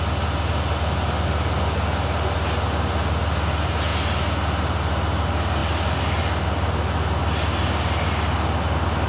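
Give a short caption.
A train running close by.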